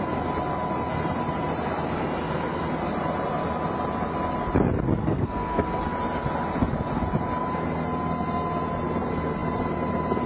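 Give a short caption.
Military helicopter heard from inside the cabin with the door open: steady rotor and engine noise with a constant high turbine whine, mixed with wind rush on the microphone.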